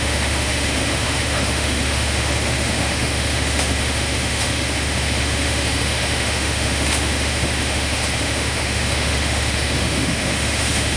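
Yanmar 82V combine harvester's diesel engine idling steadily, low-pitched and even.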